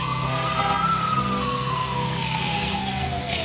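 Street traffic drone with a siren wailing over it, one long glide that rises for about a second and then falls slowly in pitch.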